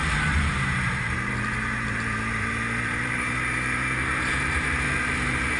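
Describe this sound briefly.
Snowmobile engine running steadily as the sled travels at speed.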